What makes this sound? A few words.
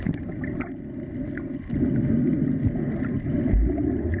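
underwater water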